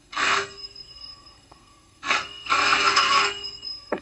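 Bedside telephone bell ringing for an incoming call: a short ring about half a second in, then a longer ring starting just after two seconds, broken by a brief gap.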